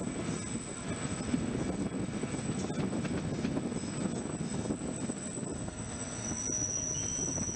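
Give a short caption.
Bernina Railway train running on the Brusio spiral.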